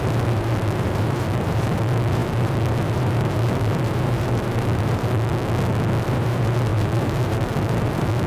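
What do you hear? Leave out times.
A loud, unchanging wall of dense noise with a strong low hum, holding steady with no breaks or changes in pitch.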